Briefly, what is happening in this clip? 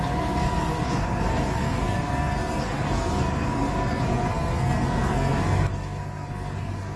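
A steady mechanical hum.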